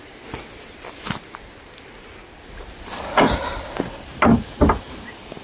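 Wooden door of a small outhouse being handled and pulled open: a few faint taps and steps, then three sharp wooden knocks and clunks from the door in the second half.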